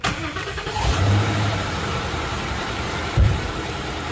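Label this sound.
car engine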